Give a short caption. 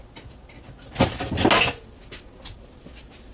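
Scattered handling sounds of kitchen things being moved: light clicks, knocks and rustles.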